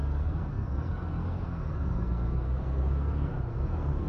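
Motorcycle engine running under way, its low note shifting slightly in pitch as the throttle changes, over road noise.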